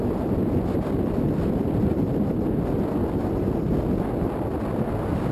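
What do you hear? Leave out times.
Honda ST1100 Pan European's V4 engine at low revs.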